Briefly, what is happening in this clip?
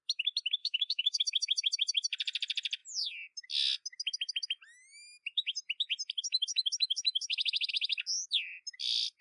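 European goldfinch singing: long runs of rapid twittering trills and quick rising notes, in phrases broken by a few short pauses.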